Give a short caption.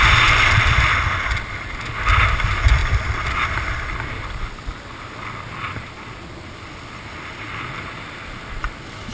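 Edges scraping and hissing over packed, groomed snow on a fast downhill run, with wind on the microphone.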